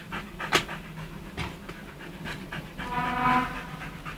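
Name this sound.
puppy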